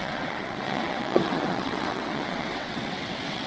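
Waves on choppy harbour water and wind on the microphone, a steady rushing noise, with one brief knock about one and a half seconds in.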